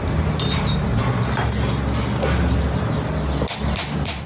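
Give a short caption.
Metal hand tools and small steel parts clinking and knocking as they are picked up and set down.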